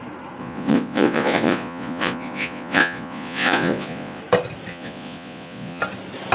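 Kitchen utensils clinking and tapping against a stainless steel container and a glass blender jar as watermelon chunks are moved: a dozen or so sharp, irregular clicks that cut off suddenly near the end.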